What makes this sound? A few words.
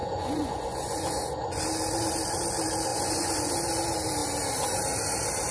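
RC excavator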